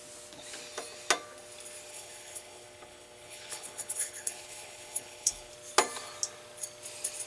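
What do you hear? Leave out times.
Irregular light clicks, taps and rubbing of a soldering iron tip and fingers working on the metal pins of a glass 3-500Z transmitting tube as the pins are re-tinned, with a faint steady hum underneath.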